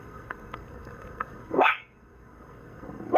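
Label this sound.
dog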